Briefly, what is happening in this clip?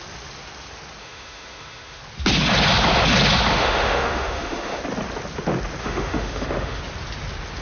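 Steady rain falling.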